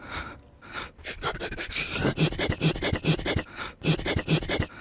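A man panting and gasping close into a microphone: quick, sharp breaths, about three a second, getting denser from about two seconds in. It is an exaggerated imitation of the heavy breathing sounds added in dubbing to show emotion.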